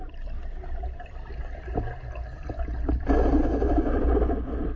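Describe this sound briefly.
Underwater sound picked up by a diver's camera: a steady low rumble and rushing water movement, broken by many sharp clicks and knocks, while a speared common carp is handled on the shooting line.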